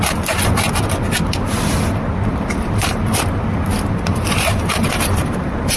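Knife cutting down through a crisp fried ghevar topped with rabdi, giving a run of irregular sharp crackles and crunches.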